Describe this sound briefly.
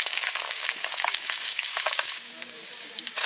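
Hot cooking oil crackling in a wok over a wood fire.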